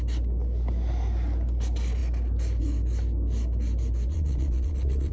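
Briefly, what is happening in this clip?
Felt-tip marker rubbing back and forth on paper while colouring in, in many quick short strokes, over a steady low hum.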